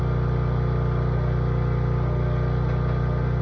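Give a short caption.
Log splitter's engine running steadily at constant speed.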